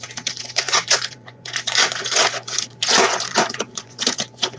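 A trading card pack's wrapper being torn open and crinkled by hand: a quick, uneven run of tearing and crinkling noises, loudest about three seconds in.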